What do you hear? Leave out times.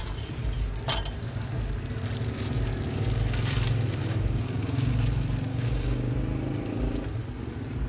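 Steady low rumble.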